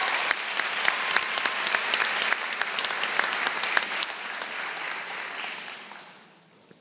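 Audience applauding, with many sharp individual claps close to the microphone; the applause dies away about four and a half to five and a half seconds in.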